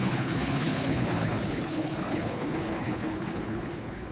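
Mercedes-Benz OH1621L city bus's four-cylinder OM-924 LA diesel with a free-flowing 'escape libre' exhaust, running under load as the bus drives off. It grows fainter near the end.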